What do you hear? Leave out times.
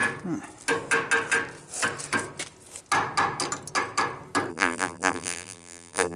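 Hammer striking a steel bar with welded-on bolts clamped in a vise.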